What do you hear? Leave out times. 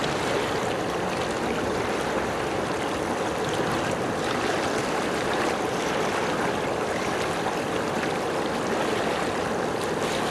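Steady rushing of running water.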